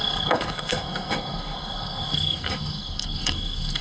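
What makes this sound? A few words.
insects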